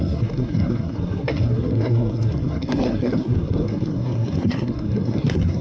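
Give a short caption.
Yamaha 15 hp outboard motor running steadily at trolling speed, a low drone under the rush and slap of water along a small fibreglass boat's hull.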